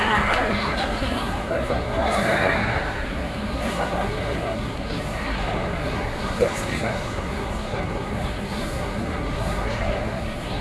Chat with a group of elderly, Kids game sound, The distant sound of the MRT train, Aircraft flying through, Traffic Noise, Binaural recordings, Sony Pcm d50+ Soundman OKM II
9 October 2013, 13:45